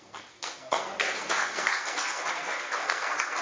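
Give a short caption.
Audience applauding: a few scattered claps.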